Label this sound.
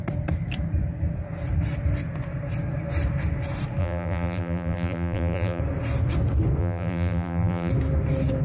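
cleaver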